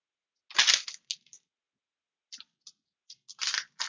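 Crinkling and rustling of a foil trading-card pack being handled, in short scattered bursts: one louder crinkle a little under a second in, then a run of smaller ones.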